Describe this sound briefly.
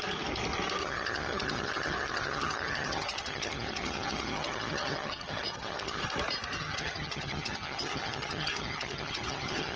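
A workshop wood lathe's motor running steadily.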